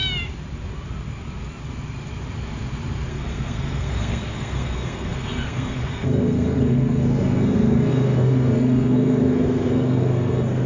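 A kitten gives a short, high mew at the very start and a fainter one about five and a half seconds in, over a steady low machine-like hum that grows louder just after the second mew.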